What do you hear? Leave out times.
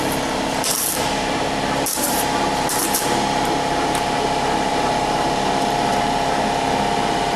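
Welding torch striking short bursts of arc on a car's sheet-steel underbody during rust repair, about seven bursts of crackling arc.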